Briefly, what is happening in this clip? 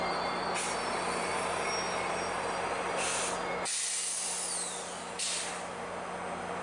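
VIA Rail passenger train of LRC coaches hauled by an F40PH-2 diesel locomotive, rolling away on the rails. The steady running noise of the train carries a constant low diesel drone.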